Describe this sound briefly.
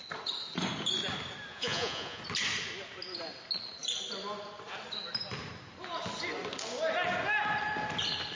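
Basketball game in a gymnasium: a ball bouncing on the court floor amid repeated sharp impacts and players' voices calling out, all echoing in the hall.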